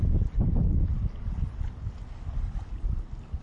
onodaga creek, the warehouse, syracuse
tdms11green, onondaga creek